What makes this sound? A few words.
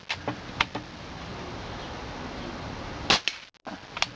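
air rifle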